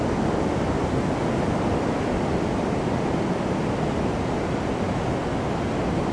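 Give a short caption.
Ocean surf breaking offshore and washing up a sandy beach.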